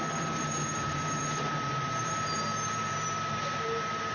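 A 3D printer running: a steady hum under a constant high whine, with short motor tones that change pitch now and then as its stepper motors move.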